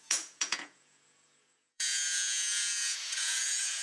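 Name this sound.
angle grinder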